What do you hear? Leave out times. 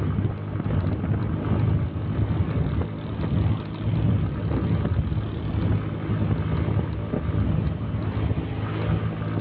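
Motorcycle engine running steadily while riding along the road, with wind buffeting the microphone.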